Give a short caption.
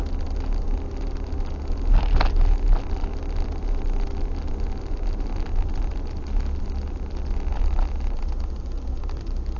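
Car driving, heard from inside the cabin: a steady low engine and road rumble. A few short knocks or rattles come through it.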